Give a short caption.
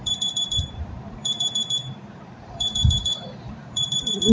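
Phone alarm beeping.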